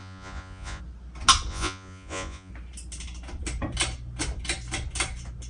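Hunter Original ceiling fan's motor humming low and steady, with a run of irregular sharp clicks and taps over it; the loudest click comes about a second in, and they bunch together between about three and a half and five seconds in.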